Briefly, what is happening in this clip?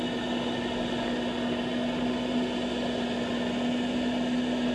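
Steady engine hum heard underwater, muffled, with one low tone slowly rising in pitch over the span.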